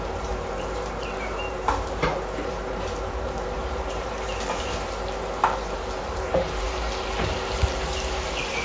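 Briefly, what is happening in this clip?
Chicken wings and their soy-honey glaze sizzling steadily in a frying pan.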